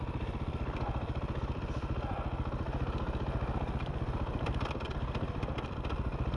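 KTM enduro dirt bike engine running steadily at low speed as the bike picks through long grass, with light clatter from the bike over rough ground in the second half.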